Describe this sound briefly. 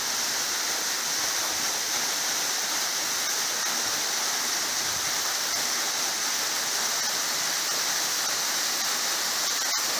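Waterfall of the Islavita stream falling about 20 m onto rock, a steady rushing hiss of water, running at reduced flow.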